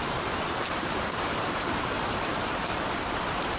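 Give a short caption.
Steady rain falling: an even hiss with many sharp ticks of single drops scattered through it.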